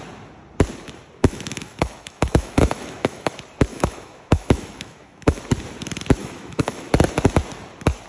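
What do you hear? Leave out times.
Consumer aerial fireworks firing and bursting overhead.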